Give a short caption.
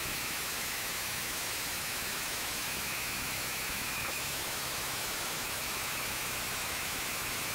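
CX2 coaxial RC helicopter's electric motors and rotors heard from a microphone riding on the helicopter: a loud, steady hiss with a whine running under it, overloading the small microphone.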